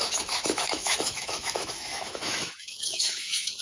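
Utility knife blade cutting and scraping through rigid foam board, a scratchy run of many small crackles that dies down about three seconds in.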